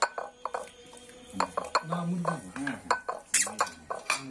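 Ceramic plates and serving spoons clinking and scraping irregularly as people eat from shared dishes, with a few brief snatches of voices.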